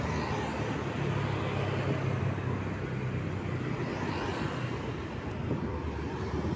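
Motorbike engine running steadily while riding along a road, with traffic and wind noise.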